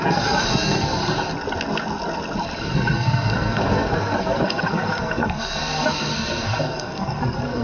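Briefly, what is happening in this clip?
Scuba diver breathing through a regulator underwater.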